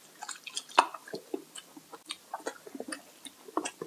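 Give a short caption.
A person eating: chewing with wet mouth smacks and small clicks, coming irregularly.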